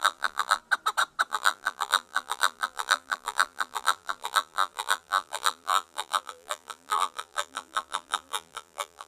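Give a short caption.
Chukar partridge giving its rally call.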